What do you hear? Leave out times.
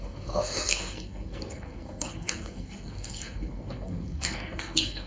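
Wet, irregular smacking and squishing of people eating rice and curry with their hands: fingers kneading the food on metal plates and mouths chewing, in scattered short clicks.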